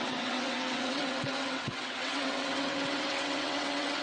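Rally Ford Escort's 2.0-litre Cosworth BDG four-cylinder engine held at high revs flat out down a straight, a steady loud note heard from inside the cabin, its pitch stepping slightly higher about two seconds in. Two sharp knocks cut through it about a second and a half and two seconds in.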